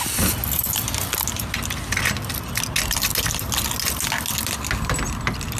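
A bunch of keys jangling and clinking in the hand at a door lock: a string of small, irregular metallic clicks.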